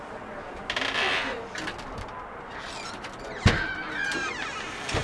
creaking door
Sound of a screen door closing.